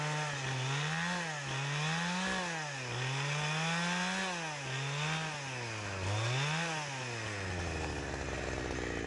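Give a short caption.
Holzfforma G372XP two-stroke chainsaw with a 28-inch bar ripping a log lengthwise into thin boards.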